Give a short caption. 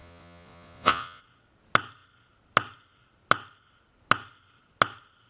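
Glock 17 9mm pistol firing two strings of shots.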